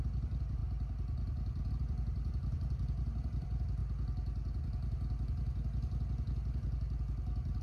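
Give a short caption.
A small Bandit stump grinder's engine idling steadily, left running while the hole is raked out.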